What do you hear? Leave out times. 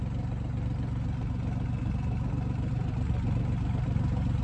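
New Holland 3630 tractor's diesel engine running steadily under load while it pulls a plank leveller through a flooded field, heard from the driver's seat.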